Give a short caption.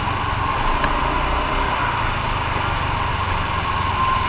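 Motorcycle engine running while riding in city traffic.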